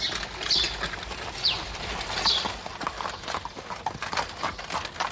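Horse hooves clip-clopping as a horse-drawn carriage moves along, with a few short high chirps over them.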